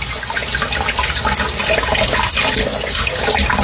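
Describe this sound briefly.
Tap water running into a plastic bowl of red scallops in a stainless-steel sink, with a toothbrush scrubbing and clicking against the shells to clean them.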